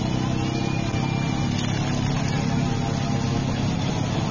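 Steady engine drone with no change in pitch, under a constant high insect whine.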